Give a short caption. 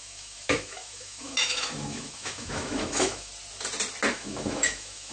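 Kitchen clatter of a jar and a metal spoon: scattered knocks and clinks as spoonfuls of homemade fried tomato are scooped and tapped into a clay cazuela.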